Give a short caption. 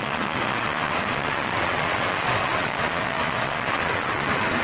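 Steady road traffic noise from cars and motorbikes passing on a busy road.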